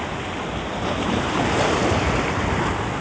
Lapping waves of the sea.
Шум прибоя недалеко от устья реки Тамица.
Arkhangelskaya oblast', Russia, 15 June 2015